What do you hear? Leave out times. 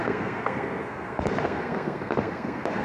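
Fireworks going off all around: a constant rattle of overlapping pops, bangs and crackles, with a few louder bangs scattered through.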